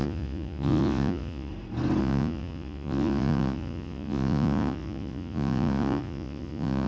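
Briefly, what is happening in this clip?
Engine of a GAZ-66 off-road trial truck working hard under load in deep mud, running loud and steady at high revs.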